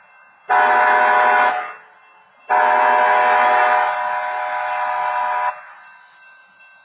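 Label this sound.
train horn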